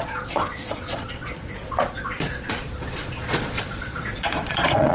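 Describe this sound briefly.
Mini lathe running, its motor and gears whining steadily as a boring bar cuts inside a cast iron cylinder sleeve.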